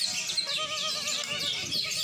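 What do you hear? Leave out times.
Many caged green leafbirds (cucak ijo) singing at once in a songbird-contest arena: a dense, unbroken chatter of high trills, chirps and whistles, with lower wavering calls and a murmur of people underneath.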